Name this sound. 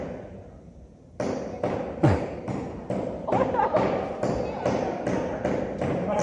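hammering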